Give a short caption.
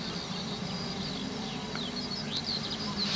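Small birds chirping and twittering in short, high calls, faint, over a low steady background hum.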